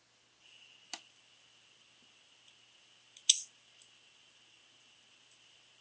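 Scissors snipping wig lace, heard through a laptop's speaker over a video call: a light snip about half a second in and a sharper one a little past midway. A faint steady hum runs underneath.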